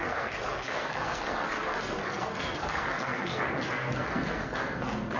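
Spectators applauding, a dense run of clapping that stops abruptly near the end.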